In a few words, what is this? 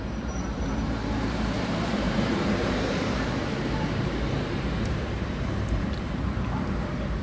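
traffic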